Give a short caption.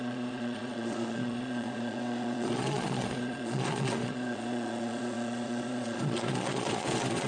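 Pfaff 1245 industrial sewing machine.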